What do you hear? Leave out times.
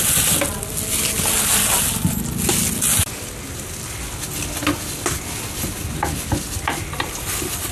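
Metal spoon stirring beef balls through a thick batter in a steel bowl, swishing in repeated bursts.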